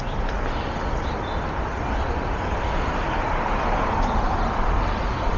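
City street traffic: a steady rumble of passing vehicles that swells about three and a half seconds in and eases again near the end.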